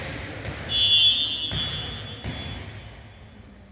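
A referee's whistle blows once, a high shrill tone lasting under a second about a second in, among a few sharp thumps of a volleyball being hit in a gym.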